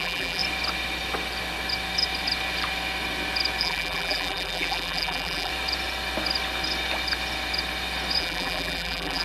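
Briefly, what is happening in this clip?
Swamp chorus of frogs and insects calling at dusk.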